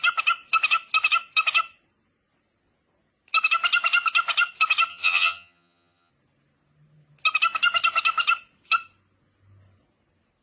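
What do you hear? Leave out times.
Cockatiel giving runs of rapid, repeated chirps.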